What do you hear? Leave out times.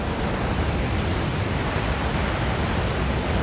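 Giant ocean wave breaking.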